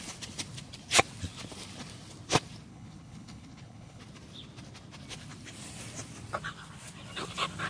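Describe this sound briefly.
A lemon beagle sniffing, snorting and panting with its nose in the grass, with a few sharp snorts standing out.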